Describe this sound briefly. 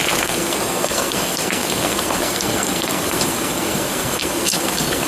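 Two-week-old Soft Coated Wheaten Terrier puppies stirring in a pile on a fabric comforter: faint, scattered small clicks and soft rustles over a steady hiss.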